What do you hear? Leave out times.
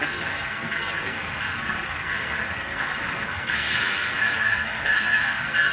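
Sound-equipped N-scale model diesel locomotive running with a steady, thin, high-pitched drone. Horn blasts sound over it.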